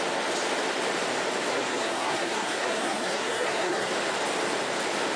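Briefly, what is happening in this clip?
Rotary tablet press running steadily as it compresses powder into chicken bouillon cubes: a dense, even mechanical noise with no pauses.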